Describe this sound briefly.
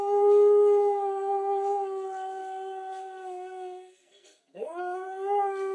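Basenji dog yodel-howling.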